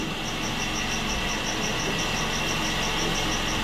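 Crickets chirping in an even, steady pulse about four times a second, with a low steady rumble underneath.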